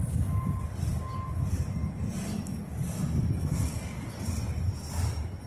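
Last autorack car of a freight train rolling past on the rails: a low, uneven rumble of its wheels and running gear.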